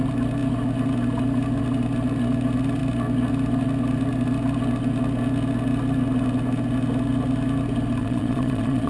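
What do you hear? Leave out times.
Steady electrical hum of the aquarium's water pumps, heard underwater from inside the tank over a faint wash of moving water.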